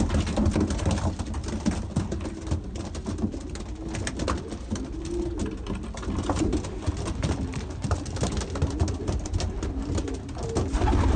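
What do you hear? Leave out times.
Young racing pigeons pecking at a shoe and its laces: a scatter of soft, quick taps.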